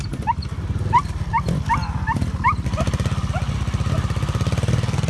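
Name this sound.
motorcycle engine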